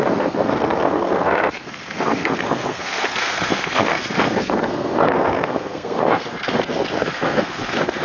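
Wind rushing over the camera microphone and skis scraping over packed, tracked snow on a downhill run, as an uneven hiss that dips briefly about one and a half seconds in.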